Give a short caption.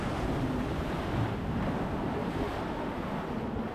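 Rushing, churning water of a log flume channel around a moving ride boat, steady and loud, with wind buffeting the microphone.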